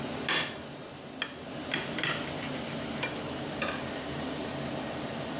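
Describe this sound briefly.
Santoku kitchen knife cutting through a rolled tortilla wrap on a ceramic plate.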